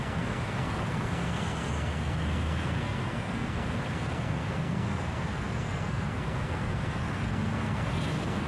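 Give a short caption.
Steady traffic noise from a busy multi-lane highway.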